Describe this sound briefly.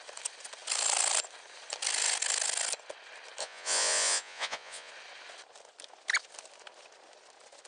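A small campfire of dry twigs being lit, crackling and snapping in many irregular clicks.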